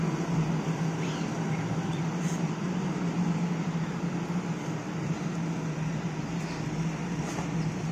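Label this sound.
truck crane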